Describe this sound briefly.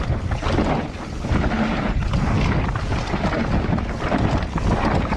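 Orange 324 downhill mountain bike riding a rough trail: wind buffeting the microphone over a constant rattle and clatter of tyres, chain and suspension, with many sharp knocks.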